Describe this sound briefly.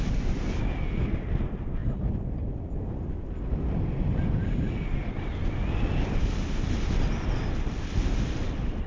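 Wind buffeting the microphone of a camera held out in the open air during a tandem paraglider flight. It is a steady, loud rush that swells and eases, with a faint high whistle coming and going.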